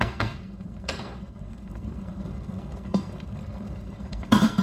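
Wooden spoon stirring rice in a large coated pot, with a few knocks and scrapes against the pot early on; about four and a half seconds in, a stainless steel lid clatters loudly as it is set on the pot. A steady low hum runs underneath.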